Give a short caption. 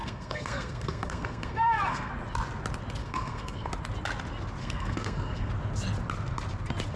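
Pickleball paddles striking a hard plastic pickleball again and again in sharp, irregular pops during rallies, over a steady low outdoor rumble.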